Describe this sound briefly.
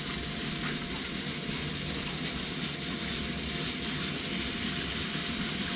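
Steady hum and hiss of a running reflux still and its circulating cooling water.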